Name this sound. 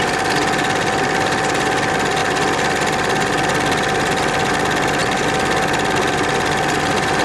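film projector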